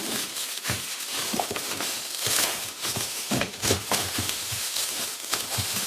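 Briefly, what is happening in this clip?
Clear plastic wrapping crinkling and rustling as it is handled and pulled about on a new electric egg cooker.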